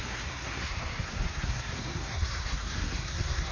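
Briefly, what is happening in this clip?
Small rock waterfall splashing steadily into a backyard koi pond, with a low steady hum underneath.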